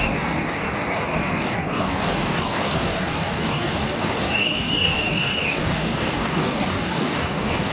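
Flash-flood torrent of muddy water rushing, a steady dense noise of churning water. It drops out for an instant near the end and resumes slightly quieter.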